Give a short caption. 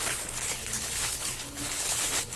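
Plastic courier pouch being pulled open and crinkled by hand, an irregular run of crackles and rustles.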